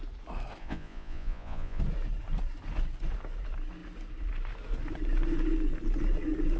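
Mountain bike riding over a rough trail: a constant deep wind rumble on the microphone, with frequent short rattles and knocks from the bike. A steady low hum joins in about five seconds in.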